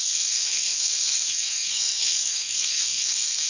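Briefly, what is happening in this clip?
Handheld angle grinder with a sanding disc running steadily, a high whine over the hiss of the disc sanding the wooden grip scales of an aluminium slingshot. The whine dips briefly in pitch a few times as the piece is pressed against the disc.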